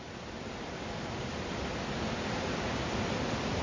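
Steady rushing background noise with no distinct events, fading in and growing gradually louder.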